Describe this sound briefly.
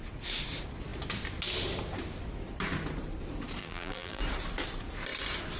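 Hard plastic scooter top box being handled and opened: a series of sharp clacks and knocks of the plastic shell and lid, with small clinks from a bag of metal screws and fittings inside it.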